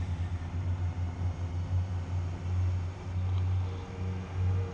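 Motorcycle engine running steadily while riding, a deep drone with a fainter higher hum joining near the end.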